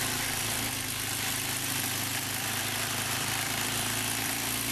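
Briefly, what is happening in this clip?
Polaris ATV engine running as the quad is ridden over a dirt and grass trail.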